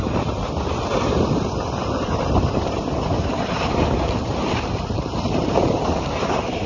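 Wind buffeting a phone's microphone as the person filming slides downhill on a ski slope, mixed with the continuous hiss and scrape of a ski or snowboard on packed snow.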